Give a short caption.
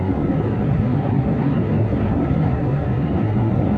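Steady cabin noise of a jet airliner in flight: engine and airflow sound heard from inside the cabin, deep and unchanging, with a faint steady whine above it.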